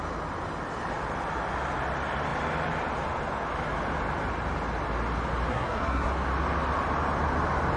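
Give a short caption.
City street traffic.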